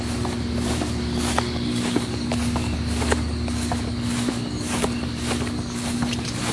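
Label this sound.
footsteps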